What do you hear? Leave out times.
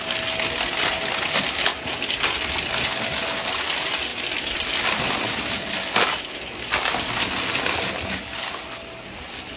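Upright vacuum cleaner running over carpet, sucking up glittery debris that clatters and rattles through the head in quick, dense clicks, with a faint steady whine in the background.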